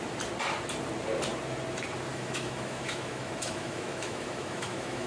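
Close-miked crunching of battered fried squid being chewed: crisp clicks at a steady rhythm of about two a second, with a louder crunch a little under half a second in. A faint steady hum runs underneath.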